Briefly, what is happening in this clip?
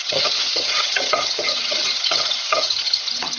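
Chopped garlic sizzling in hot oil in a nonstick pot.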